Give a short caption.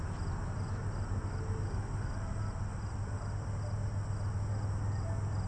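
Outdoor ambience.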